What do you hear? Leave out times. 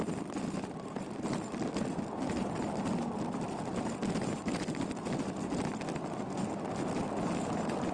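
Steady wind and road noise from a bicycle ride, broken by frequent small knocks.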